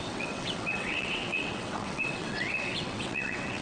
水上巷, 埔里鎮桃米里, Nantou County - Morning in the mountains
Morning in the mountains, Bird sounds, Traffic Sound, Frogs chirping
Zoom H2n MS+XY